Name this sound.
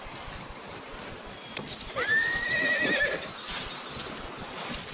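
horse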